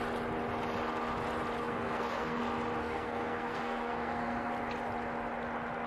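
Boat motor running with a steady, unchanging hum over an even rushing hiss.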